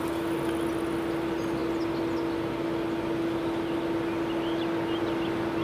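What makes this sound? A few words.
train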